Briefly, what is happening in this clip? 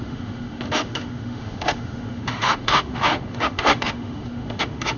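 Metal spatula scraping and pushing across a hot griddle skillet, working scrambled eggs into shredded beef and onions.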